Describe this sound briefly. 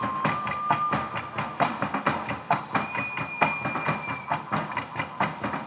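Fast, steady percussion rhythm accompanying a stage dance.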